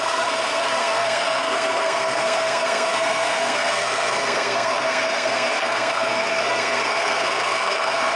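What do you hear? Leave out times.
DeWalt radial arm saw motor running steadily, spinning the lathe attachment while a high-speed steel turning tool cuts the wood blank round.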